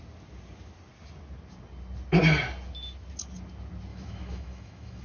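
A single short cough close to the microphone about two seconds in, over a steady high chirring of insects and a faint low rumble.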